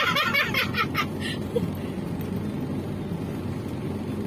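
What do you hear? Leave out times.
Steady low rumble of a car's engine idling, heard inside the cabin.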